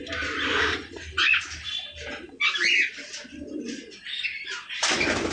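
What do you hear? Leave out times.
Caged cockatiels calling: a string of short calls, a few low gliding notes among higher raspy ones.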